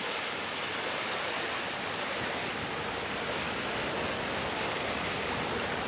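Steady rush of wind and water at the shoreline, with a gust buffeting the microphone near the end.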